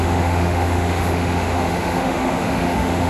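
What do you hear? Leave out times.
Steady low hum from a stationary E257 series 500 electric train's onboard equipment, with several steady tones over it.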